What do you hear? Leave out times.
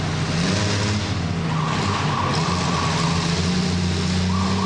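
International Harvester pulling tractor's engine at full throttle under heavy load as it drags a weight-transfer sled, its pitch wavering up and down as it lugs.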